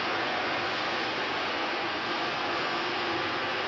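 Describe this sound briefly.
Paris Métro train running at speed through a tunnel: a loud, steady rushing noise.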